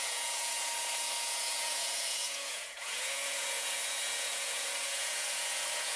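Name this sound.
chainsaw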